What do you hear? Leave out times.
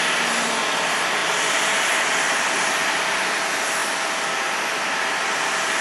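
Jet airliner engines running.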